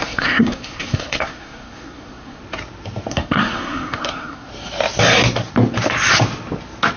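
Paper being positioned and cut on a Fiskars rail paper trimmer: a few light clicks and taps as the sheet is lined up, then rustling swishes of the blade running through the paper, loudest in the second half.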